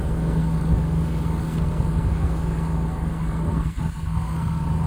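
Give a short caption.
Tour boat's engine running steadily under way: a continuous low hum and rumble.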